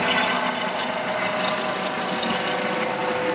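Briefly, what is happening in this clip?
Eurocopter EC135 air ambulance helicopter climbing away after takeoff: steady rotor and turbine noise whose tones slowly glide in pitch as it moves off.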